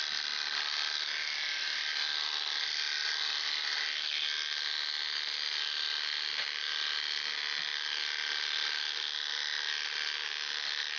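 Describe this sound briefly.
Electric dog grooming clippers buzzing steadily as they are run through a wet West Highland white terrier's coat.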